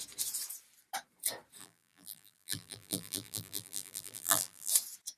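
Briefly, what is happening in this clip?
A small blade scraping and shaving a wooden handle held in a vise, in short, irregular scratchy strokes. It is taking the broken surface down flat so the glued repair will adhere.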